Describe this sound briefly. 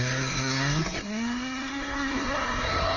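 Electric motor and propeller of a Harbor Freight Wild Hawk foam RC airplane, heard through its onboard camera.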